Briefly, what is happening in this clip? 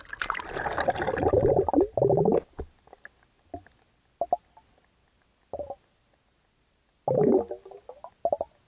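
Camera rig on a PVC frame being lowered into the water, heard from the camera housing: scattered knocks against the frame.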